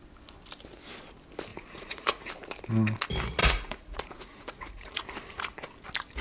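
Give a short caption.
Close-up chewing of a mouthful of crunchy fried food, fried potato finger noodles and cornflake-coated hot dogs, with many small, irregular crunches.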